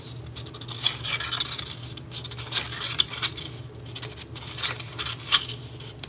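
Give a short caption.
Stiff cardstock being folded and creased by hand: scattered short crackles, rustles and scrapes of paper at an irregular pace, over a steady low hum.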